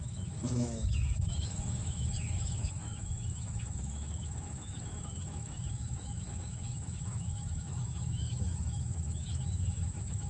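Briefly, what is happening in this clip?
Steady high-pitched insect buzz from a summer marsh, with faint scattered bird chirps over a low rumble.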